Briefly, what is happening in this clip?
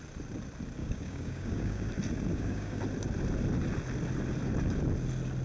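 Mitsubishi Pajero 4x4's engine working steadily under load as it climbs a rocky off-road track and passes close by, with knocks from the tyres on stones.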